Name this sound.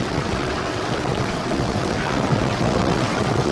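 wind noise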